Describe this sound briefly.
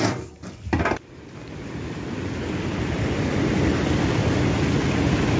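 A few irregular knocks and handling sounds.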